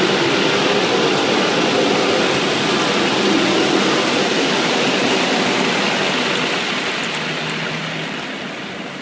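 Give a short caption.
Automatic car wash spraying water over the car, heard from inside the cabin: a steady rushing hiss of spray on the roof and glass.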